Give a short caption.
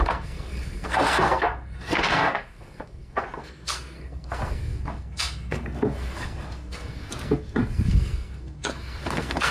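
Irregular knocks, clunks and thuds of household items and an aluminium ladder being handled and shifted about in a cluttered garage, with footsteps, over a steady low hum.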